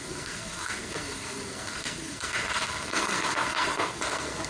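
Soft rustling and crinkling of paper as a rolled paper tube is handled and worked by hand, with a quicker run of short crackles and taps about halfway through.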